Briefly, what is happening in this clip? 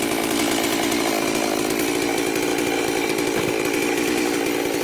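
G388 two-stroke chainsaw with a long bar running at high revs while cutting through a log.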